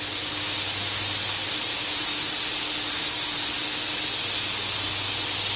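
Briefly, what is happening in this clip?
Electric walk-behind disc floor sander running steadily as it sands bare deck boards: a constant low motor hum under a loud, even hiss.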